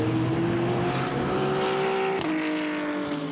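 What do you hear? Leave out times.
Aston Martin Vantage GT3's twin-turbo V8 racing engine at speed, revving up through the gears with sudden drops in pitch at the shifts, and falling in pitch as the car passes and pulls away. Several separate passes follow one another with abrupt changes where the clips are cut together.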